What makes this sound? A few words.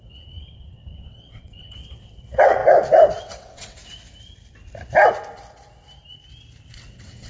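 dog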